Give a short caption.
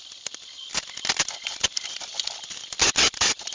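Scattered light clicks and knocks of hand tools and metal parts being handled while fastening an ATV's track mount.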